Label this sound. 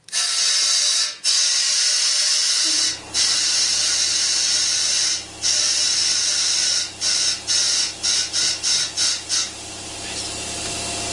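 air compressor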